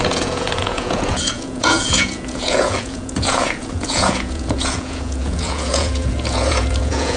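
Electric hand mixer running in a glass bowl of thick cream cheese and peanut butter filling, stopping about one and a half seconds in with one sharp knock against the bowl. Then a run of short scraping and clinking strokes in the glass bowl, about two a second.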